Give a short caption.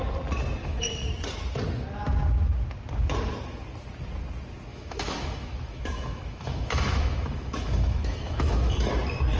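Badminton play in a large gym: rackets striking shuttlecocks with sharp cracks and players' footsteps thudding on the wooden floor, with players calling out a few times.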